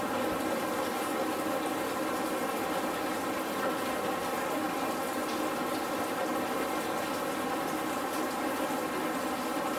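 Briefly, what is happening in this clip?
Artificial rain: a steady, unbroken rush of water falling and streaming over the installation's surfaces.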